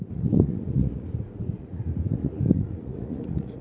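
Wind buffeting a phone microphone outdoors: an uneven low rumble that starts suddenly just after the start.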